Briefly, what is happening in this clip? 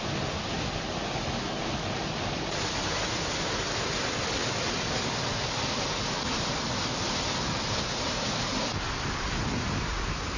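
Rushing water of a small waterfall and a shallow rocky mountain stream: a steady, loud rush that changes in tone a few times along the way.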